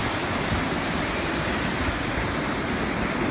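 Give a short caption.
Ocean surf washing and breaking steadily.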